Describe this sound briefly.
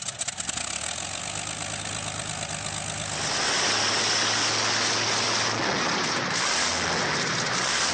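A Rolls-Royce Merlin 27-litre V-12 aero engine on a test stand starts up: irregular popping as it catches, smoothing into a rough, steadier run.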